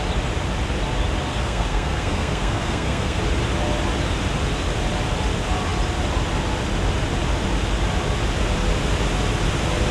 Tempelhofer Feld, Berlin, Deutschland - wind in poplar trees, church bells
place revisited on a hot summer day
(SD702, AT BP4025)
Berlin, Germany, 9 June 2014, 10:55